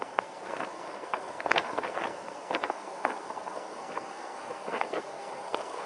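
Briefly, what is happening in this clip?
Wind rushing over the microphone of a motor scooter on the move, mixed with its running noise.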